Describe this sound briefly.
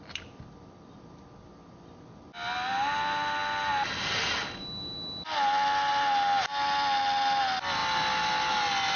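Small electric screwdriver whining as it drives tiny screws into a red aluminum RC axle gear housing.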